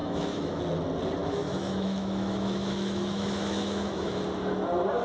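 Demolition derby cars' engines running over a steady loud din, their engine notes holding one pitch for a second or two before shifting.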